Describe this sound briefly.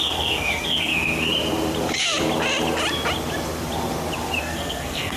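Female Eurasian teal calling.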